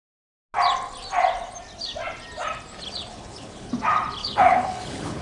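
Silence, then from just under a second in a run of short animal calls, several yelps or barks with brief high chirps among them, the loudest about 1.3 and 4.3 seconds in.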